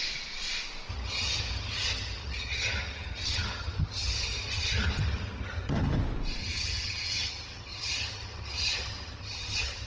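Kung fu students performing a form in a hall: a run of short, sharp hissing sounds, roughly two a second, with one heavy thud about five and a half seconds in.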